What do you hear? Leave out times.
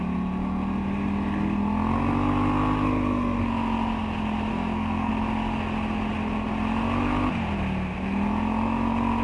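Polaris quad's engine running along a dirt trail.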